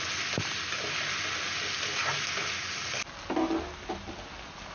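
Taro stolons and long beans sizzling in oil in a wok as they are stirred, with one sharp knock of the spatula against the wok about half a second in. The sizzle cuts off abruptly about three seconds in.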